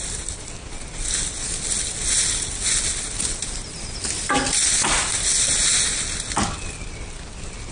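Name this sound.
arrow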